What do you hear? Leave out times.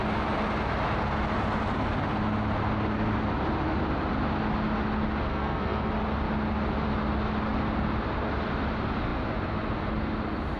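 Airliner jet engines running as Airbus A320-family jets move along the runway.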